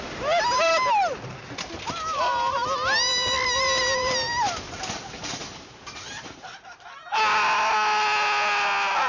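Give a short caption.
Roller coaster riders screaming and yelling in long, wavering cries, one after another.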